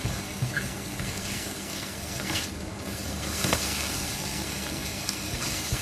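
Scrambled eggs sizzling faintly in a wok, with a few soft scrapes of a spatula stirring them across the pan.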